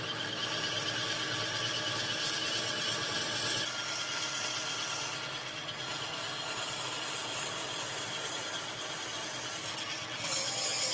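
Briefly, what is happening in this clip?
Power tool running steadily on wood with a constant whine; a high hiss drops out and comes back several times as the tool's contact with the wood changes.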